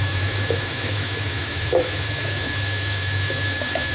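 Chopped onions and green chillies sizzling steadily in hot oil in a steel kadai. The steel spoon knocks against the pan once about two seconds in, and lightly again near the end.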